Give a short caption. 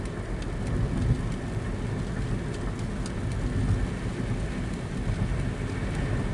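Rain on a car's windshield and roof, scattered drops ticking sharply, over the steady low rumble of the car driving on a wet road, heard from inside the cabin.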